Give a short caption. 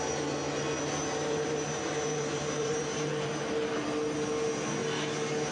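Diesel-electric freight locomotive running with a steady, even drone as it passes, with the container wagons behind it rolling over the level crossing.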